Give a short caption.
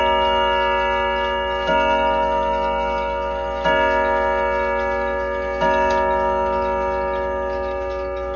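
Howard Miller Jennison triple-chime wall clock (model 612-221) striking the hour on its chime rods.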